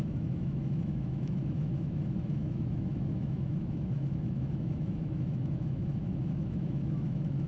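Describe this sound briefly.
Steady low cabin drone of a Boeing 747-8 climbing after takeoff: its GEnx-2B engines and the airflow over the fuselage, heard from a window seat inside the cabin.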